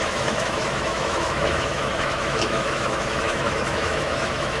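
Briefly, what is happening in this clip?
Potatoes and carrots frying in oil in a pot, with a steady sizzle. A few sharp clicks come now and then, from a utensil knocking the pot.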